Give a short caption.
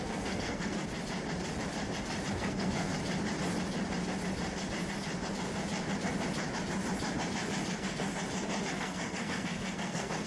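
Steam-hauled passenger train running along the line, heard from an open carriage window: the steady rumble of the coaches' wheels on the rails, with a faint regular beat throughout.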